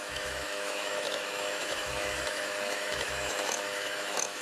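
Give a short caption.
Electric hand mixer running steadily, its beaters creaming butter and sugar in a glass bowl.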